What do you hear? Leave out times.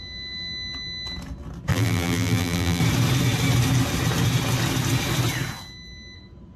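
Proctor Silex electric mini food processor run in pulses by pressing down its lid, its blade chopping vegetables.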